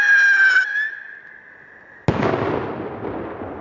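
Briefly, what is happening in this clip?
Funke Scream Rocket 4 whistle rocket.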